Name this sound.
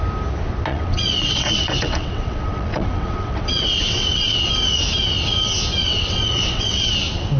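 bird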